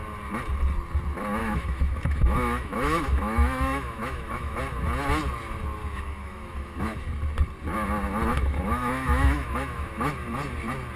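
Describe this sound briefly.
KTM 85cc two-stroke dirt bike engine revving up and down over and over as the throttle opens and closes and the gears change on a rough trail.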